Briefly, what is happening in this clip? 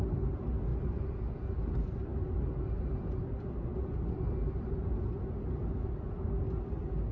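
Steady road noise inside a car cruising on an expressway: a low, even rumble from the tyres and engine with a constant hum.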